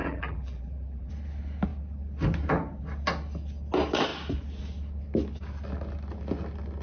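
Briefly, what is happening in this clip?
Hands working a radiator valve and its compression fittings on a copper pipe: a scatter of sharp clicks and knocks of metal parts.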